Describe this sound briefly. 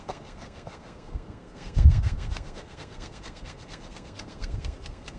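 Quick, rhythmic scraping strokes of a rod worked up and down in wet concrete inside a cardboard sonotube form.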